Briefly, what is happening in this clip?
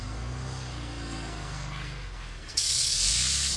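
A 4WD truck's engine running steadily at low revs while crawling.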